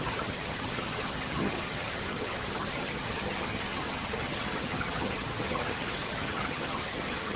永興路後段橋前, Puli, Taiwan - Evacuation preparations
Take refuge。
Zoon H2n (XY+MZ) (2015/08/30 002), CHEN, SHENG-WEN, 陳聖文
Nantou County, Taiwan, 30 August 2015, 14:30